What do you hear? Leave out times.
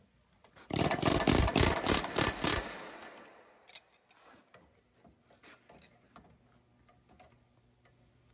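Air hammer with a long punch bit hammering a seized rubber bushing out of a Toyota Tundra lower control arm. The hammer runs in short bursts.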